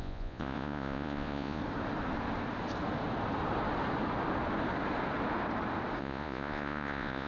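Strong wind blowing across the microphone: a steady, loud rumble of noise that grows fuller about half a second in.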